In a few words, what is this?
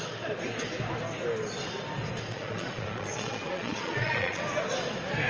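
crowd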